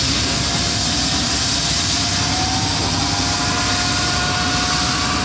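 Air-ambulance helicopter running at take-off power on the ground: a loud, steady rushing hiss from the turbines and rotor, with a turbine whine that rises slowly in pitch.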